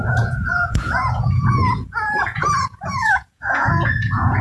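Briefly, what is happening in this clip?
A dog whimpering and whining in a run of short, high, wavering cries over a steady low rumble.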